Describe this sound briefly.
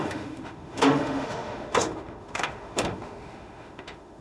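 Split firewood pieces knocking against each other and the steel firebox drawer as they are added by hand to a burning wood fire: about ten irregular knocks, some with a short metallic ring.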